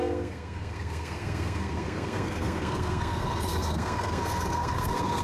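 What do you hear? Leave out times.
Norfolk Southern freight train's diesel locomotives approaching and passing a grade crossing.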